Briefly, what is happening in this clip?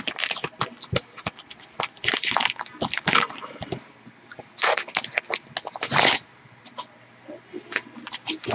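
Thin clear plastic card sleeves crinkling and rustling as a trading card is handled and slid into a sleeve, in several short spells of sharp crackles.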